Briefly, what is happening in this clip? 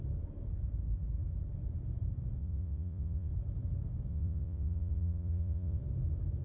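Low road rumble inside a moving car's cabin.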